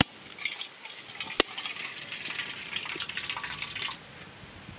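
Fresh coconut being cracked open with a heavy curved knife: two sharp knocks on the shell about a second and a half apart. Coconut water splashes and trickles into a steel bowl, then stops abruptly about four seconds in.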